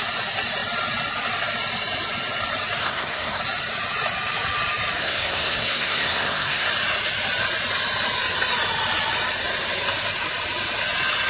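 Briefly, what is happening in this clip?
A crane truck's engine running steadily, with a constant hiss over it.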